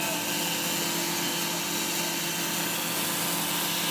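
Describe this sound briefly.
Sunglass lens-processing machine running steadily, a constant motor hum with several fixed tones under an even hiss.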